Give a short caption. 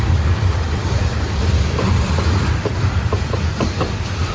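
HO-scale model train, with diesel locomotives and loaded coal hoppers, rolling past over a steady low rumble. Its wheels click irregularly over rail joints and turnouts.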